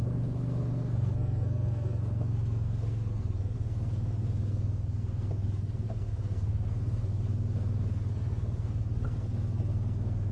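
Kawasaki Mule utility vehicle's engine running steadily while driving, a continuous low hum with no change in pace.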